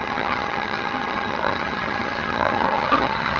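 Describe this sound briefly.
Truck engine running steadily, with a few faint knocks and clicks.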